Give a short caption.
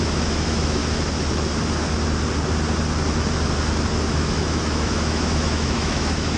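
Steady wind rush over an action camera mounted outside under the wing of a Cessna 172 Skyhawk in flight, over the constant low drone of its piston engine and propeller.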